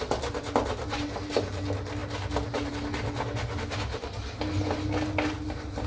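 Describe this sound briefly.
Shaving brush working soap lather over a stubbled face.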